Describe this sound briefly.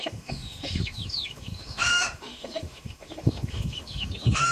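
A flock of young chickens peeping continuously in short high chirps.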